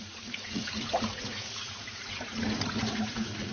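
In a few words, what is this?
water tap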